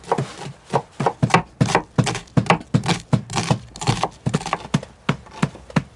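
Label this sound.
knife chopping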